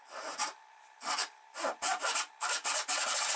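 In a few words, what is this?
handsaw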